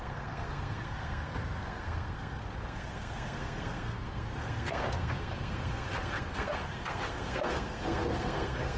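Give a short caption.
Toyota LandCruiser 200 series engine running low and steady as the truck crawls up a rock step in hill ascent mode.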